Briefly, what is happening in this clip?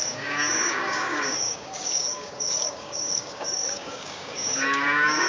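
A cricket chirping.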